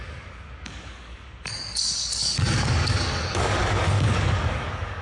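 A basketball bouncing on a hardwood gym floor amid sneaker footsteps and a jump landing: a string of sharp thumps begins about two seconds in. A high, steady squeal comes as the thumps begin.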